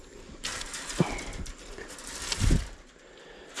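Scuffling and a few knocks as barbed wire is worked off the hoof of a heifer lying tangled in it, with a louder low thud about two and a half seconds in.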